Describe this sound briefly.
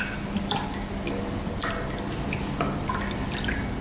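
Green tea trickling from a clay kyusu teapot into two porcelain cups, poured back and forth between them so the strength and amount come out even. Faint.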